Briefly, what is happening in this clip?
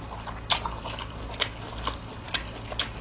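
A person chewing a mouthful of spicy cold noodles with sea snail: a run of short wet smacking clicks.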